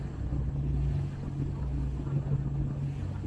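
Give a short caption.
Tour boat's engine running under way, a steady low hum that holds its pitch.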